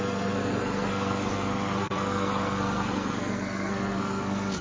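Briggs & Stratton Quantum single-cylinder engine on a Craftsman self-propelled push mower running at a steady, even speed, its air-vane governor freshly cleared of a mouse nest. The engine is shut off near the end and dies away.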